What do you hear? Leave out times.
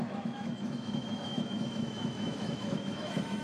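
Basketball game in a sports hall: sneaker squeaks on the court floor, over the noise of the hall.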